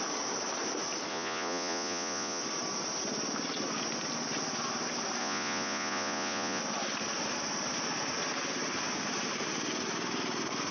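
Steady high-pitched insect chorus with a few faint ticks; about 11 seconds in a sharp knock, after which the chorus drops away.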